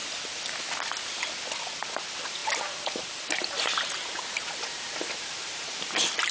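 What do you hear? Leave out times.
A pit bull moving through shallow water in a plastic kiddy pool, nosing along the bottom for berries: irregular small splashes and sloshing.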